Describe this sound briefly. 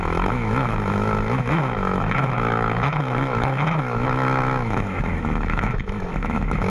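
A motor vehicle's engine running continuously, its pitch rising and falling as it revs up and eases off.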